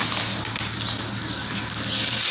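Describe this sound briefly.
Dry sand-cement crushed and crumbled by hand.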